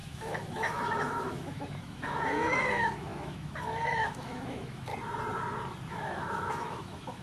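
A run of about five drawn-out animal calls, each under a second long with a bending, arching pitch, over a steady low hum.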